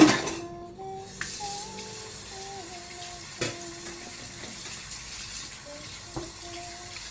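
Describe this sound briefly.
Tap water running into a stainless steel sink while dishes are washed by hand.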